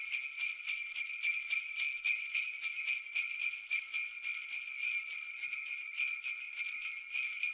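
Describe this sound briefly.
Sleigh bells shaking without pause, a dense, bright, steady jingling that cuts off suddenly.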